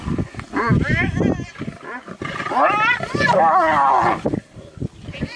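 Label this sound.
hyena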